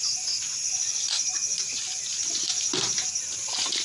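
Steady high-pitched insect buzz with some bird sounds in the background, broken by two sharp knocks about a second and three seconds in, the second one with a duller thud under it.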